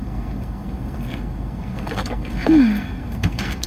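A person eating a burger: faint clicks and rustles of handling the food, and about two and a half seconds in a short hummed voice sound that falls in pitch, the loudest thing heard.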